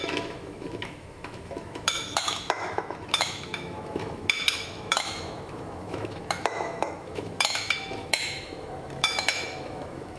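Chunks of raw tender jackfruit tipped from a bowl into an empty pressure cooker, clattering onto the metal pot and each other in an irregular run of sharp knocks with a short ring.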